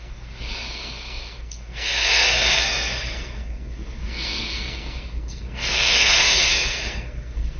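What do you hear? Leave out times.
A woman breathing with effort through abdominal curl-ups.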